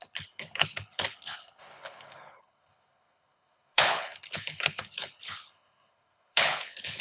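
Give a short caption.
Steyr Scout airsoft bolt-action rifle with a long over-barrel suppressor: a run of mechanical clicks as the bolt is worked.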